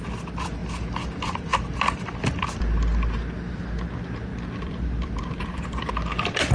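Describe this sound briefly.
Small clicks and scrapes of a screwdriver turning terminal screws and thin thermocouple wires being handled on a plastic controller's screw terminal block.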